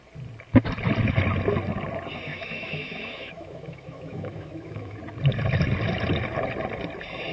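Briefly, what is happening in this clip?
Scuba diver breathing underwater through a regulator.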